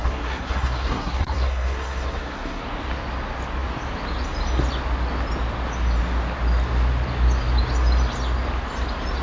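Morning street ambience: small birds chirping over a steady low rumble, with a vehicle engine humming from about four and a half seconds in to about nine.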